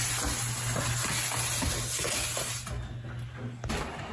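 Wet concrete being scraped and spread with a trowel over the countertop form: a string of irregular short scrapes, with a low steady hum underneath that cuts off near the end.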